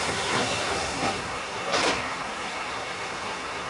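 Enshu Railway electric train (set 2007F) standing at a platform: a steady cab hum with a faint high tone, a couple of light knocks, and one short, sharp clunk about two seconds in, as its sliding passenger doors shut.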